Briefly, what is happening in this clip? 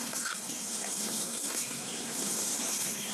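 Water dripping and trickling, with many small scattered clicks and crackles.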